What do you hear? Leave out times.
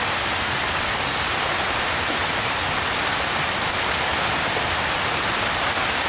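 Gentle, light rain falling steadily: an even hiss with faint, tiny ticks of individual drops.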